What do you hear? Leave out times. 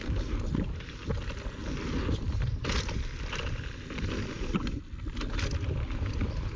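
Mountain bike riding fast down a dirt trail: wind buffeting the camera microphone over a steady rumble of tyres on packed dirt, with a few sharp clicks and rattles from the bike over bumps.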